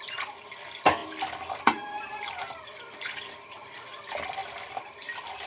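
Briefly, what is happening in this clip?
Washing up by hand at a kitchen sink.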